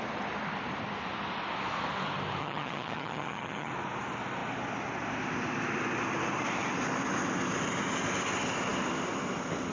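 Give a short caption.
Diesel passenger train approaching along the line and passing below, its engines running with a steady hum that grows louder. It is loudest.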